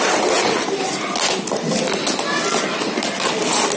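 Card and photo paper being handled: rustling, with a few sharp taps and flicks as the layered panels of a paper explosion box are lifted and folded back.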